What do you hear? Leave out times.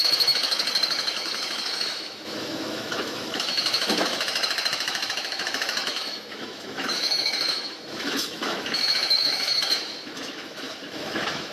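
A SANY crawler excavator is working and loading blasted rock into a steel tipper body. Rocks clatter and bang as the bucket digs and dumps, over the machine's engine and hydraulics. A high whine rises and falls in repeated bursts.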